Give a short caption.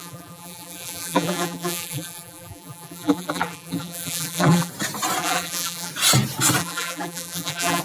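Pieces of wood being handled on a wooden drill-press table: wood rubbing and scraping against wood, with scattered light knocks.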